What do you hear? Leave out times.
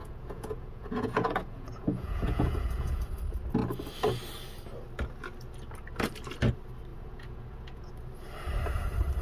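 A small paintbrush dabbing and rubbing wet epoxy and fiberglass hair into a seam on a carbon-fibre battery tray, with scattered light taps on the hull.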